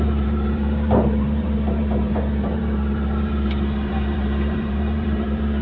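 An engine idling steadily, a constant low hum, with a short clatter about half a second in.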